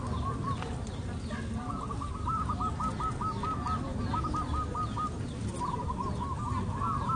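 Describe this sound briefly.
Many caged zebra doves (perkutut) cooing at once, their rapid runs of short, high coos overlapping into a continuous chorus, over a steady low background rumble.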